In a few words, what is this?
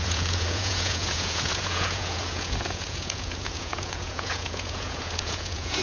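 campfire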